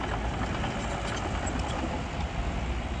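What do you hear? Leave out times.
Diesel engine of earthmoving machinery running steadily, with a deep, even hum and no pauses.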